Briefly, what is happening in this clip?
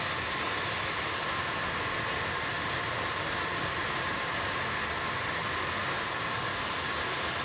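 Holman boiler's oil burner firing heavy oil: a loud, steady rush of burner fan and flame, with a few steady high tones.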